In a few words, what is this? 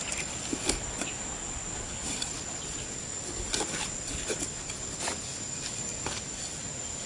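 bamboo sticks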